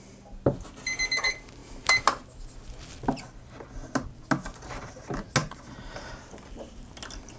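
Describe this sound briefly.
Black-and-white photographic print being processed in darkroom trays: liquid chemistry sloshing and dripping.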